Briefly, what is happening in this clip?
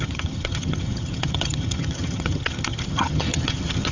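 Open wood campfire crackling, with irregular sharp pops and a few louder snaps.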